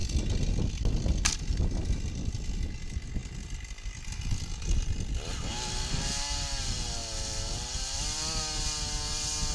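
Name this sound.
chainsaw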